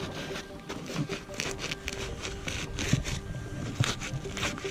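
Dirt crunching and scraping as gloved hands pull a rusted metal object out of loose soil, in short irregular strokes, loudest about two and a half and three and a half seconds in.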